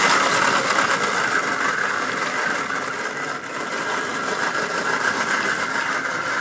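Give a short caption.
Tri-ang OO-gauge model diesel shunter and its vans running on metal track, a continuous whirr of the electric motor with the wheels rattling over the rails.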